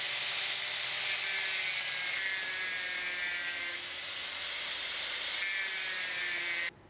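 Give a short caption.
A few knocks and clicks.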